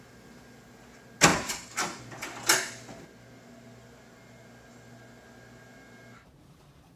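Office door being opened: a quick run of four or five sharp clacks from the handle, latch and door over about a second and a half.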